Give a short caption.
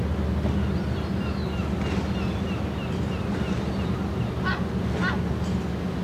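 Steady low hum of a berthed cruise ship's machinery, with birds calling over it: runs of short high notes and a few sharp calls.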